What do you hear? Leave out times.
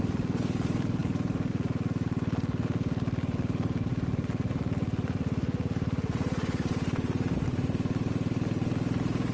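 Motorcycle engine running steadily, its pitch holding level with no revving.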